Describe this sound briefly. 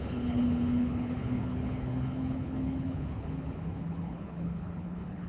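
Heavy truck engine running loud as the truck drives past.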